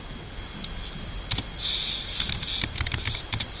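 Typing on a computer keyboard: a few scattered keystrokes, then a quicker run of keys in the second half.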